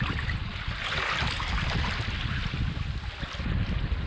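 Wind rumbling on the microphone over choppy sea water lapping and splashing against a kayak hull, with a slightly stronger splash about a second in.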